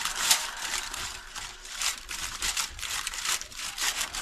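Plastic roasting bag and aluminium foil crinkling in irregular rustles as roast meat inside them is cut with a knife and fork.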